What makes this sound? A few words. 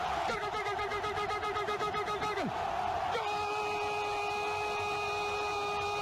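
commentator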